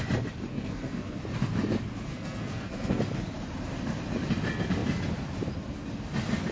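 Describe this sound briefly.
Double-stack intermodal freight cars rolling past with a steady low rumble.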